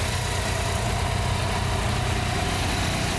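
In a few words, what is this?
motorcycle engine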